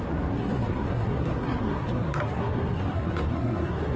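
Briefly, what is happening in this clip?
Outdoor background.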